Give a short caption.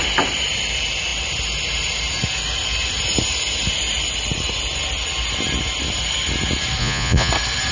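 Sharp knocks of hammer strikes on steel roof battens.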